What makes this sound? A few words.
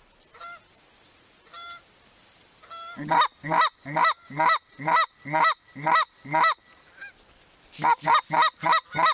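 goose call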